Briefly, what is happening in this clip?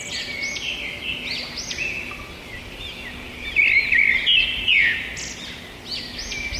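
Birds singing outdoors.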